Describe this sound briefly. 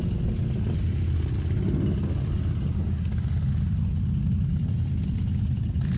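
ATV engine running steadily on a rough trail, with scattered knocks and rattles from the machine over the ground.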